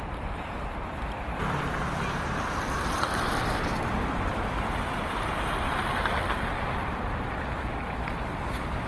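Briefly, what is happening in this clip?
City traffic noise.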